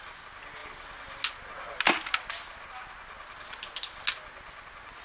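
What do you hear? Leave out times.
Tokyo Marui Mk23 SOCOM non-blowback gas airsoft pistol with a suppressor, firing single shots on green gas.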